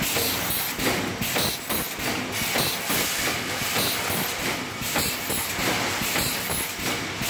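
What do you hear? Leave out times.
Automatic reinforcing wire mesh welding machine running and welding mesh.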